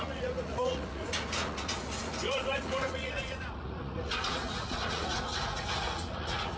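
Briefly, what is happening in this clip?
A heavy diesel engine running steadily in the background, with people talking and scattered clicks and knocks.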